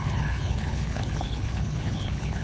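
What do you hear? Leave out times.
Cats eating rice and fish off the ground: scattered small clicks and smacks of chewing over a steady low rumble.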